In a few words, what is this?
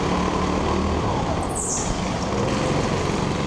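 go-kart engine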